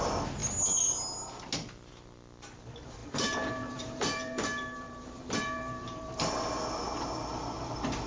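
PRT/PTC nearside streetcar 6618 running, heard from the motorman's platform: a string of sharp clicks and clunks, with a steady whine from about three to six seconds in and a steady running rumble after it.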